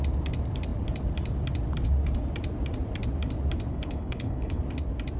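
Relays in a homemade relay-and-capacitor flasher circuit clicking on and off in an even, fast train of about five clicks a second as the circuit pulses its lamp. A 200-ohm resistor in the second relay's signal line slows its switching.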